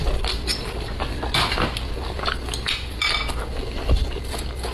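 Ceramic bowl and utensils clinking and knocking as they are handled and set down: a string of separate sharp clicks, with close-miked chewing between them.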